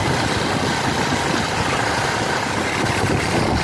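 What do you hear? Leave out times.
Steady low rumble of a road vehicle's engine running.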